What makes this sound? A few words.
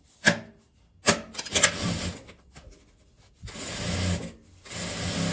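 sewing machine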